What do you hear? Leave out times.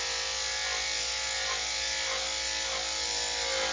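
Electric dog grooming clippers fitted with a #5 blade, running with a steady hum as they shave a dog's thick coat.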